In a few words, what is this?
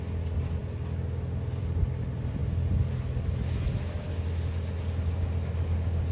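crane engine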